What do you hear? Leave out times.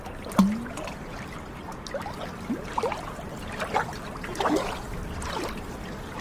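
Small waves of glacial meltwater lapping and trickling at the shoreline in irregular splashes.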